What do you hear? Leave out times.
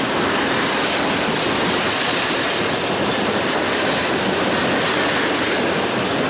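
A CSX freight train's cars rolling past at a steady level, their wheels clicking over the rail joints.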